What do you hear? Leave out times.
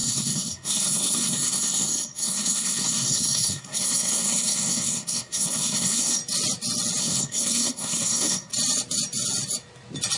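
Turning tool cutting into wood spinning on a large wood lathe.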